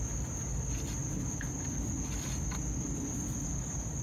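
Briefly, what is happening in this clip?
Crickets trilling steadily and high-pitched over a low rumble. Faint scattered clicks and scrapes come from a deburring tool being turned inside the cut end of a copper line-set tube.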